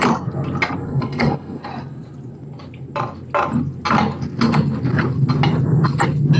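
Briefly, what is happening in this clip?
Irregular clicks and clinks of steel kitchen utensils being handled against a steel pot, over a low steady hum.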